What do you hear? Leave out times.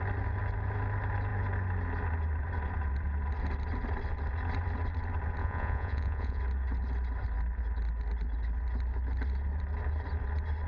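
Polaris RZR 4 side-by-side's engine running steadily while driving on a dirt trail, its low drone rising and falling in pitch a few times as the throttle changes.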